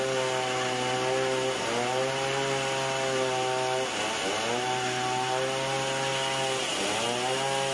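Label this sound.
band saw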